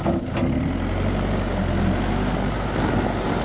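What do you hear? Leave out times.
Komatsu WB140 backhoe loader's diesel engine running and revving up and down as the front loader bucket is raised and tipped and the machine drives over gravel.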